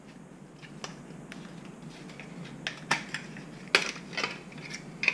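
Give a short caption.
Small metal bracket parts clicking and clinking as they are worked by hand with a screwdriver.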